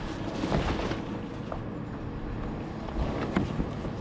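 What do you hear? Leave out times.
Rear-loader garbage truck's engine running steadily with a low rumble, with intermittent scrapes and knocks of flattened cardboard boxes being shifted by hand.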